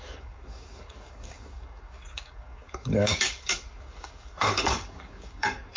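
A metal fork clinking sharply against a glass baking dish and a plate, a few separate clinks in the last two seconds, as a piece of baked crust is picked off the top of the cake.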